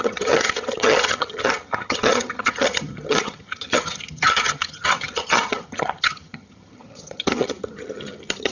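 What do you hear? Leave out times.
Close-miked biting and chewing of a candied apricot tanghulu: the hard sugar shell cracks and crunches between the teeth in dense runs of crackling. The crunching comes in bouts.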